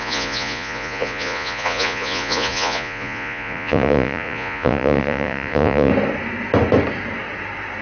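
Cornflour-and-water slurry poured into a pot of hot soup, a splashy trickle for about three seconds, then a spatula stirring it through the liquid, sloshing four times about a second apart.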